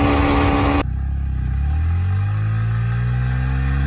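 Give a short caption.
Yamaha MT-15's single-cylinder engine running steadily at highway speed, over 100 km/h, with rushing air noise.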